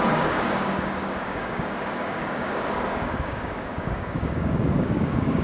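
Steady road and wind noise of a Ford Raptor pickup driving along a paved road, heard from inside the cab, with a low engine hum under the rush of wind.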